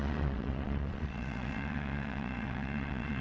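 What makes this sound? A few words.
freight train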